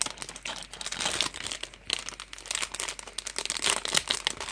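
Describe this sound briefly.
Clear plastic film wrapper crinkling and crackling in uneven bursts as it is pulled and peeled off a block of soft clay.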